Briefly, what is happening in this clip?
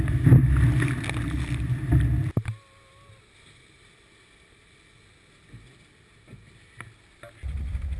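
Wind buffeting the microphone and water rushing and splashing against the hulls of a 50-foot catamaran sailing fast, with scattered knocks of spray.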